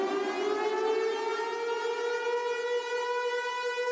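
A siren still winding up at the start, its pitch climbing a little for about the first second and then holding one steady, high note with strong overtones.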